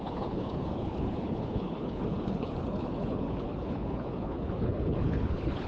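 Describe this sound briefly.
Steady rushing of a high-running river's water, mixed with wind buffeting the microphone.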